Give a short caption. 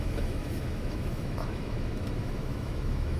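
Car idling, heard from inside the closed cabin with the air conditioning running.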